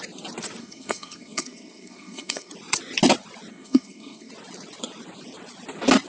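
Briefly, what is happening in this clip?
Side-cutting pliers snipping and scoring the outer sheath of a hair dryer's two-core power cord to open it: a string of sharp separate clicks and snips.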